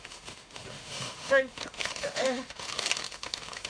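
A shopping bag and its wrapping crinkling and rustling as a bath bomb is taken out and handled, a steady run of crackly rustles.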